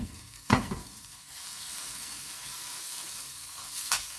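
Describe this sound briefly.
Wood chips being scraped and pushed across a floor with a long-handled tool.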